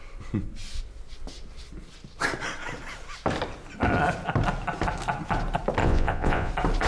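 Several men laughing and chattering indistinctly, starting about two seconds in and getting busier toward the end.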